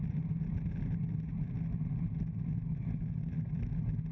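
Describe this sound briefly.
Loud, steady wind rush and road rumble on a GoPro Hero 3+ fixed to a road bike's front mount while riding at race pace in a pack, deep and unbroken throughout.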